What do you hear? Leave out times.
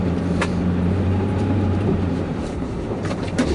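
A vehicle driving slowly along a rough dirt track, heard from inside the cab: a low engine drone that shifts in pitch now and then, under road rumble with scattered clicks and rattles.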